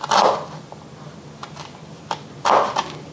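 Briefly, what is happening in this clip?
Chef's knife slicing fresh ginger thinly on a wooden cutting board: three sharp knocks of the blade on the board.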